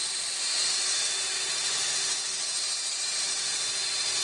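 Cordless DeWalt drill spinning a drill brush power scrubber against soapy house siding: a steady motor whine over the rush of the bristles scrubbing.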